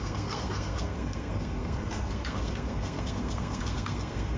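A metal spoon scraping and clicking against a bowl as minced pork is stirred and tossed with dressing, in quick irregular strokes over a steady low hum.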